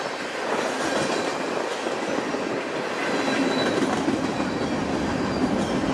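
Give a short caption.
Mixed freight train of tank cars and boxcars rolling past at close range, its steel wheels clacking steadily over the rail joints under a continuous rumble.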